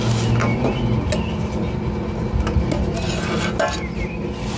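Metal clicks and scraping as a metal scraper pries the press-fit lid off a one-gallon metal can. There are a handful of sharp clicks, and the lid comes free near the end.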